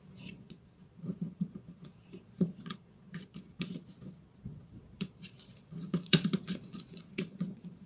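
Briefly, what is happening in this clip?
Irregular clicks, scrapes and light rattles of plastic and metal parts as the switch assembly and wiring of a Bosch GWS 7-125 angle grinder are worked out of its housing by hand. A few louder sharp clicks stand out.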